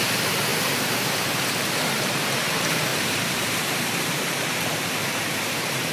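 Steady, even rushing noise of water in a street flooded calf-deep, with no single splash or engine standing out.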